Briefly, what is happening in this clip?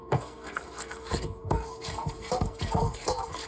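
A utensil stirring dry cornbread mix and protein powder in a stainless steel bowl.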